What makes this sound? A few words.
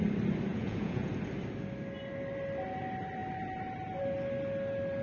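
warning alarm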